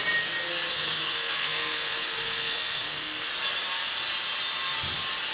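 Shielded metal arc (stick) welding arcs crackling in a steady, loud hiss. A brief low thump comes about five seconds in.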